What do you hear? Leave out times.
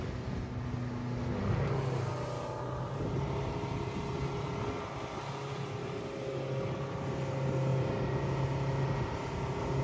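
A boat's outboard motor running steadily under way, over the hiss of wind and water.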